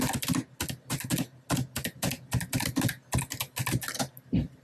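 Typing on a computer keyboard: a quick, irregular run of keystrokes that stops just before the end.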